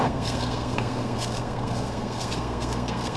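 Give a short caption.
Gloved hands working raw ground beef.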